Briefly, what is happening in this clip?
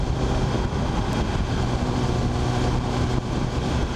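Sport motorcycle engine running under way, with steady wind noise over the camera. The engine note climbs with the revs and steps down at gear changes several times.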